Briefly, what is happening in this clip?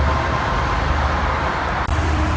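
Highway traffic with heavy diesel trucks and cars passing.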